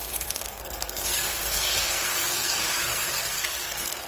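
Dosa batter sizzling on a hot tawa as a steady hiss. It dips briefly and grows stronger about a second in.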